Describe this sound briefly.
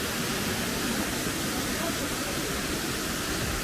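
Steady rushing of waterfall water, an even noise with no breaks.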